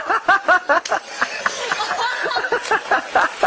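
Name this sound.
laughter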